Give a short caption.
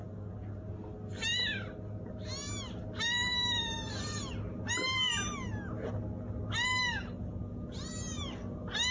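Two young kittens mewing: about ten short, high-pitched mews, some coming in quick pairs, over a faint steady background hum.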